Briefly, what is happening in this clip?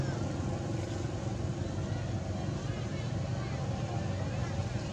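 Continuous outdoor background noise: a steady low rumble under a dense hiss, with many short faint chirps scattered through it.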